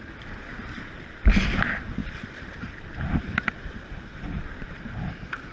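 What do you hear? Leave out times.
Whitewater rushing past an inflatable raft as paddles stroke through the rapid.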